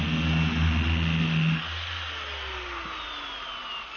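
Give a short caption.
Random orbital sander running steadily against a fiberglass boat hull.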